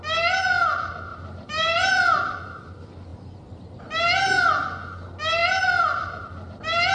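An animal calling over and over: about six calls, each under a second and rising then falling in pitch, with a longer gap near the middle.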